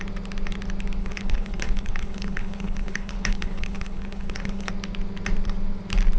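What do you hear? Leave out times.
Continuous fast typing on a GADUS 60% mechanical keyboard with dye-sublimated PBT keycaps: a dense, unbroken run of key clacks over a steady low hum.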